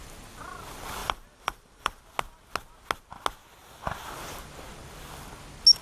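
Seven sharp hand claps, evenly spaced at about three a second, urging a working springer spaniel on through the cover. Near the end comes one short, high pip on a gundog whistle.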